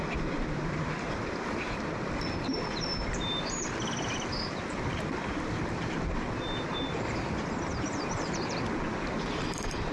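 Steady wind and choppy water lapping against an aluminium fishing boat, with faint bird chirps now and then and a short thump near the end.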